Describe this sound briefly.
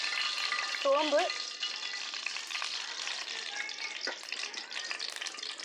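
Cooking oil sizzling and crackling steadily in a steel kadai over a wood fire.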